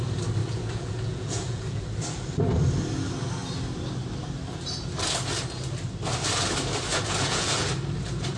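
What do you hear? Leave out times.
Loose cement poured from a bucket through a funnel into a bag.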